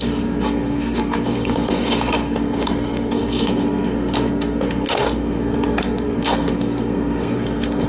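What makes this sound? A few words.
scissors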